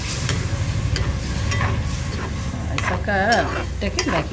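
Steel spoon stirring thick beetroot-and-coconut pachadi in a metal kadai, scraping and clicking irregularly against the pan.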